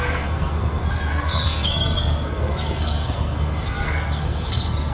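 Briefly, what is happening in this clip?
Small songbirds chirping and singing.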